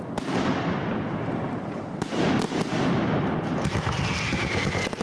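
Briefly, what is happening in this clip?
Aerial fireworks display: dense volleys of shells launching and bursting, with rapid bangs and crackling.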